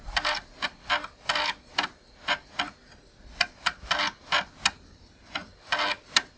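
Floppy disk drive clicking as its head steps, in irregular clicks about two to three a second, the sound of an Amiga drive seeking at the Kickstart insert-disk screen.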